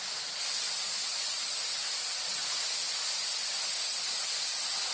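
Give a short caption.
WashTec rollover car-wash machine spraying water over a car while its rotating brushes scrub the body: a loud, steady rushing hiss of water spray.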